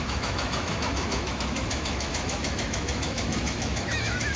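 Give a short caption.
A motor or engine running steadily: a deep hum with a fast, even pulse.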